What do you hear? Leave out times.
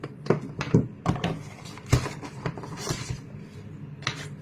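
Hands unboxing a smart watch: scattered taps, clicks and rubbing of a cardboard box, the plastic watch and its silicone strap.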